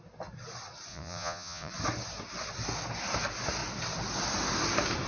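Cloth rubbing across a whiteboard, wiping off marker writing in quick back-and-forth strokes. The scrubbing starts faint about half a second in and grows steadily louder.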